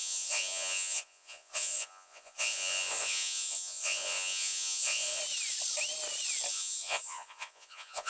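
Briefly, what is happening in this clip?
Handheld electric circular saw running and cutting a wooden board, a high whine with a regular waver, as straight cuts are made to rough a disc out of the board. The sound cuts out briefly several times between cuts.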